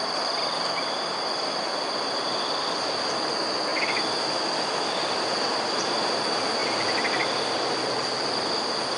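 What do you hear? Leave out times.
Insects trilling steadily at a high pitch over outdoor background hiss.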